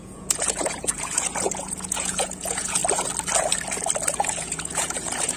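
Soapy water sloshing and splashing as a hand scrubs a plastic toy animal in a tub of foamy wash water, starting about half a second in.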